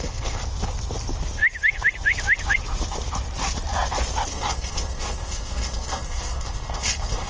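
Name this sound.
puppy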